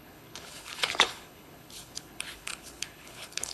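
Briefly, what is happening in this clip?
A person eating jajangmyeon (black-bean noodles) close to a phone microphone.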